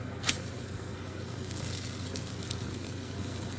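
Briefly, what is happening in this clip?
Potato-and-vegetable paratha sizzling steadily in a nonstick frying pan, over a steady low hum.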